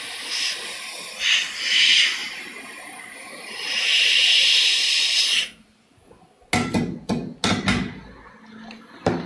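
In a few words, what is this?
hot air station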